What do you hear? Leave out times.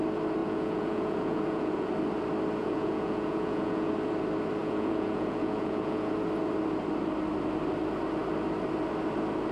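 2017 Jeep Renegade Trailhawk driving slowly over a rough dirt trail: steady engine and tyre noise with a constant hum.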